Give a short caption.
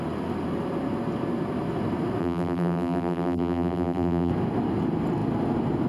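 Airbus A220-300's Pratt & Whitney PW1500G geared turbofans heard from inside the cabin, spooling up to takeoff power.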